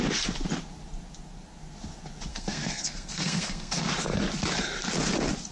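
Snowshoe footsteps in snow at a walking pace, a run of short noisy steps with a brief lull about a second in.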